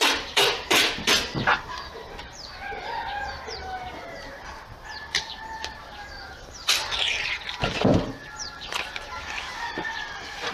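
Duct tape pulled off the roll in four quick, sharp tugs about half a second to one and a half seconds in, and two more sharp noises later on. Chickens cluck faintly in the background.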